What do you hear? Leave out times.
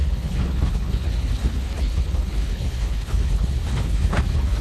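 2003 Aixam Mega Truck electric microcar pulling away and driving over a rough lane, heard from inside the cabin: a steady low rumble of tyres and running gear, with a couple of sharp knocks from bumps.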